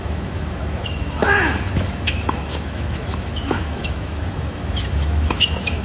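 Tennis ball being hit back and forth in a rally, sharp pops of racket strings on the ball and bounces on the hard court, the loudest hits about every two seconds. Short falling squeaks follow some of the hits.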